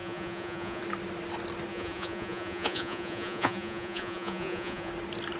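Close-up chewing of a mouthful of pan-roasted potato, with soft mouth sounds and scattered light clicks; a few sharper clicks stand out a little past halfway.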